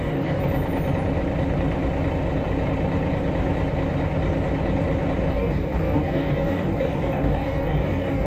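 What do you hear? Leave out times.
Engine of a MAN NG313 articulated city bus idling steadily, heard from inside the passenger cabin.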